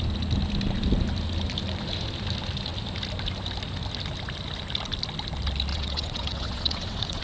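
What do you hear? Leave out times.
Small garden fountain trickling steadily, thin streams of water splashing down into a barrel pool. Wind buffets the microphone in places.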